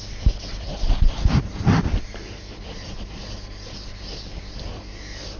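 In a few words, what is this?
chalkboard eraser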